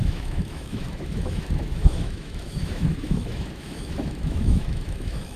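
A spinning fishing reel being cranked to wind in line, over low rumbling wind on the microphone with irregular soft bumps. There is a sharper knock about one and a half seconds in.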